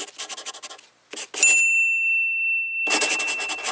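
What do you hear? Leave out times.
Pen scratching across paper in quick runs of strokes, as handwriting is written out.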